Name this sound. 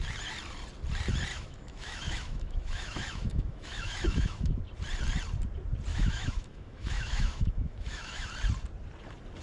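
fishing reel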